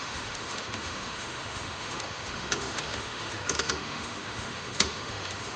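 Chicken thigh pieces deep-frying in hot oil in a stainless steel saucepan, sizzling steadily during the second, hotter fry that crisps them. A few sharp clicks of metal tongs against the pan, the loudest about four and a half seconds in.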